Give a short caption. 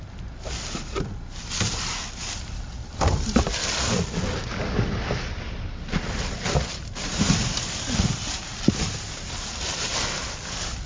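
Clear plastic trash bags rustling and crinkling in bursts as they are rummaged through by hand in a dumpster, with scattered sharp knocks of boxes and hard items being moved.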